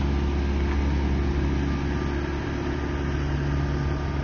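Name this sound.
traffic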